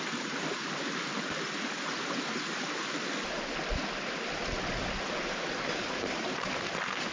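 Steady rush of running water. Footsteps start near the end, a step about every half second.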